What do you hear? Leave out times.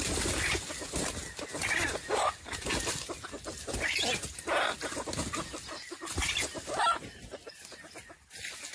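Junglefowl roosters clucking and calling over and over.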